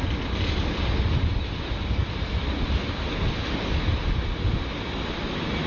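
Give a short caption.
Container freight train wagons rolling past on the rails: a continuous loud rumble of wheels with clattering over the rail joints, and a thin, steady high squeal from the wheels.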